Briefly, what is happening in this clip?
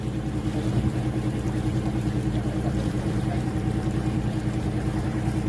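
Tour boat's engine running steadily under way, a constant low drone.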